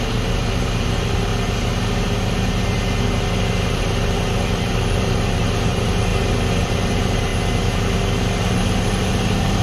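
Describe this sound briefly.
Caterpillar D7R bulldozer's diesel engine running steadily while dozing snow.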